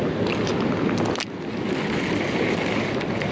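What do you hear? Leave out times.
Steady rumbling rustle of handling noise on a body-worn camera's microphone while a baitcasting reel is cranked, with a few sharp clicks.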